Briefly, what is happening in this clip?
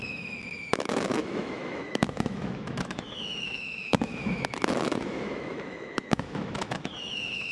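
Mascletà firecrackers going off over and over in quick succession, sharp bangs high in the air.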